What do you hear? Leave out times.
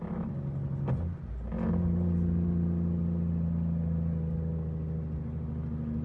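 Cummins M11 diesel engine of an International 9200 truck pulling steadily, heard from inside the cab. Its note drops away briefly several times and comes back at a different pitch, as the gears are shifted.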